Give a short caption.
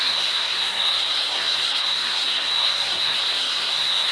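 Shallow river riffle: water running steadily over rocks, a constant rushing with a steady high hiss on top.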